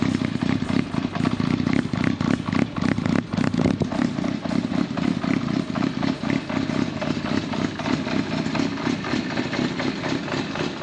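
Kawasaki GPZ400 four-cylinder engine running steadily through a new RPM Racing Project Murashima 4-2-1 exhaust system.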